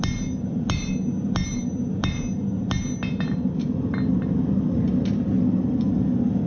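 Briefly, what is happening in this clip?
Hand hammer striking hot steel on an anvil while forging a bolo knife blade.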